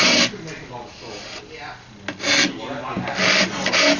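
Hand file rasping in strokes across the tip of a carbon fiber propeller, shaping the hardened Q-Bond filler of a tip repair. One stroke comes at the start, then a pause of almost two seconds, then three quicker strokes near the end.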